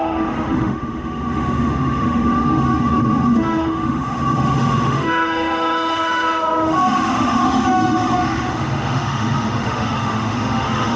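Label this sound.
train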